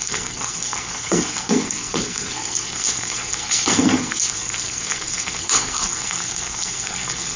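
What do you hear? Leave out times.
Pork and potatoes sizzling in a saucy wok over a gas flame, a steady hiss.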